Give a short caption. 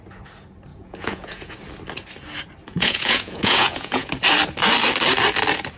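Cup-noodle packaging being unwrapped and opened by hand.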